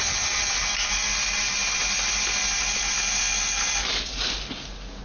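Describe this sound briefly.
Small electric motor of a homemade robot cart running steadily as it drives along a wooden rail.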